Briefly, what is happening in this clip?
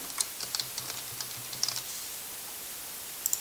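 Typing on a computer keyboard.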